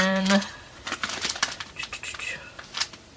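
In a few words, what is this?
packaging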